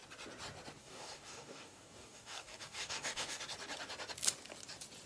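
Tombow liquid glue's applicator tip rubbing and scratching faintly across cardstock as glue lines are drawn, growing a little louder past the middle, with one sharp click about four and a half seconds in.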